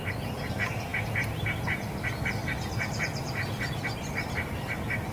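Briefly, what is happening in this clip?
Wood ducks calling.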